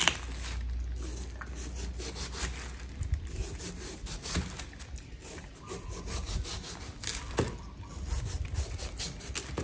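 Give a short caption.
A knife cutting a watermelon into slices: irregular crunching and scraping strokes as the blade goes through the rind and flesh.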